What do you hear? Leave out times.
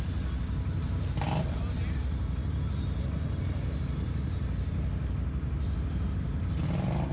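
ATV engine revving hard in three long bursts, rising and falling, as the quad sits bogged down in deep mud with its tyres churning, over a steady low engine drone.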